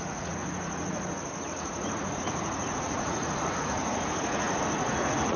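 Insects chirring steadily at a high pitch, while the rumble of an approaching pair of ALCo diesel locomotives slowly grows louder.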